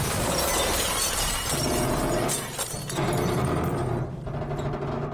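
Loud rushing traffic noise heard from inside a moving car, fading toward the end.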